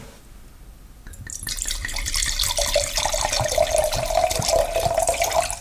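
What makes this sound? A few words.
liquid pouring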